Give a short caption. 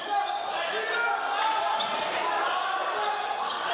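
Basketball game sounds echoing in a gym: the ball dribbling on the hardwood floor under overlapping shouts from players and the bench.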